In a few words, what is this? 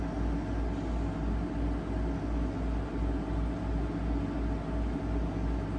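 hum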